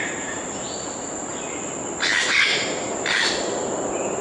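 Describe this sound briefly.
African grey parrot calls.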